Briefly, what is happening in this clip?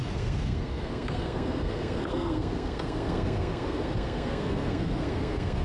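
Steady rush of turbulent water churning below a dam's open floodgates, mixed with wind noise on the microphone.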